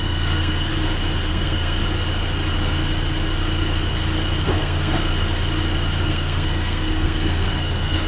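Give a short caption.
Steady laundromat machine noise, washers or dryers running, with a low hum and a thin high whine.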